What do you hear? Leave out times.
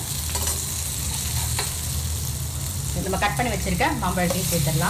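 Chopped okra sizzling in hot oil in a stainless steel pan.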